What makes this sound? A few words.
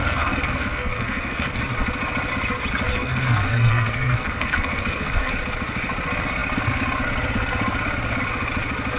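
dirt bike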